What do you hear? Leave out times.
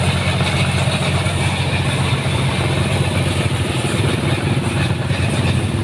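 New Holland 1545 combine harvester's diesel engine running steadily as the machine travels along the road, a loud, even low drone.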